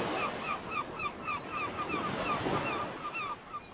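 Ocean surf washing onto a beach as a dense, steady rush of water. Over it, a bird calls in short downward notes, about three a second, that thin out near the end.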